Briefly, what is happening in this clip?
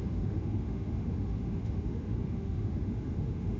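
Steady low rumble of a Boeing 737 on final approach, heard inside the cabin: the engines and the rush of air over the airframe.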